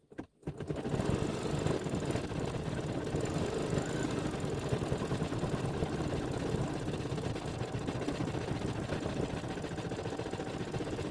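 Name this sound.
embroidery machine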